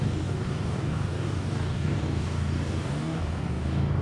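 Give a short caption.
Two-stroke stand-up jet ski engine running hard under load while riding river rapids.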